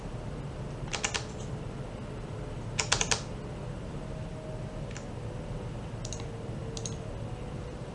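Computer keyboard and mouse clicks: two quick runs of three or four clicks, about a half and two and a half seconds in, and single clicks scattered after, over a steady low hum.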